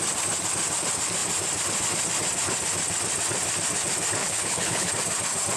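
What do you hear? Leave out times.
A 1947 horizontal frame saw cutting a log with its single reciprocating blade. It makes a steady, evenly pulsing rasp of the blade in the wood, with the flat-belt drive and pulleys running under it.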